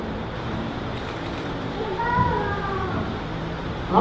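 A faint high-pitched voice with a wavering, gliding pitch, about two seconds in, over a steady low room hum.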